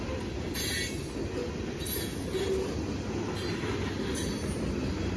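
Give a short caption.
Freight train cars rolling past on the rails in a steady, loud rumble. A few short, high-pitched wheel squeals cut through it.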